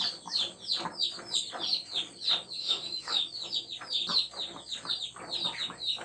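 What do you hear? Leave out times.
Hand-milking a cow.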